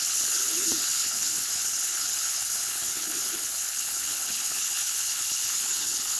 Sound effects > Natural elements and explosions
WATRFizz-Samsung Galaxy Smartphone, CU Antacid, Looped Nicholas Judy TDC
Antacid fizzing. Looped.